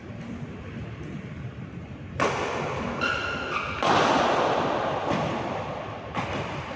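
Badminton rally: a shuttlecock struck by rackets three times in a reverberant hall. The loudest is a hard overhead hit about four seconds in, whose sound rings on and fades over the next few seconds. A brief high squeak comes just before it.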